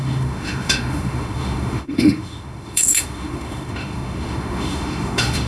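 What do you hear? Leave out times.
Stainless-steel slotted skimmer clinking against a steel plate as soaked tamarind pulp is pressed in it by hand to free the seeds. A few sharp metal clicks.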